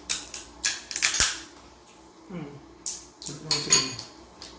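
Sharp clicks and cracks of seafood shells being snapped or cut open at the table: several in the first second and a half, a few more near four seconds.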